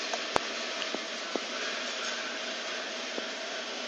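Steady, fan-like background hiss, with one sharp click about half a second in and a few faint ticks after it.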